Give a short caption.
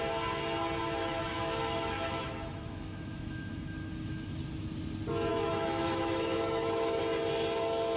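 A diesel freight locomotive's multi-chime air horn sounds two long blasts, a short one and a final long blast, the standard grade-crossing signal.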